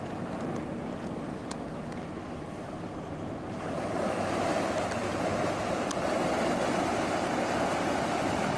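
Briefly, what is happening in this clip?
Superyacht's propellers churning the water at its stern: a steady rushing of water over the low hum of its engines.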